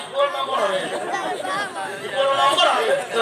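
Men's voices talking over one another in quick back-and-forth chatter.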